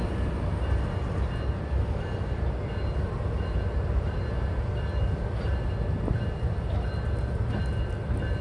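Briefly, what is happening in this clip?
Steady low rumble of CSX GE diesel-electric locomotives as the train creeps slowly forward, with a faint high whine that comes and goes.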